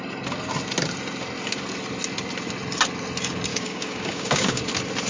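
A few sharp wooden knocks and clatters as fishing gear is handled on a bamboo raft, the loudest two about a third and four-fifths of the way through, over a steady engine hum.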